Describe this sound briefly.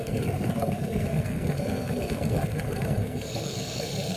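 Scuba diver breathing underwater through a regulator.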